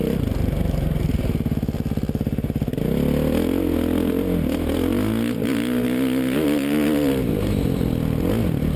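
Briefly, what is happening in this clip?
2013 Suzuki RM-Z450's single-cylinder four-stroke engine revving up and backing off again and again as the dirt bike is ridden around a motocross track.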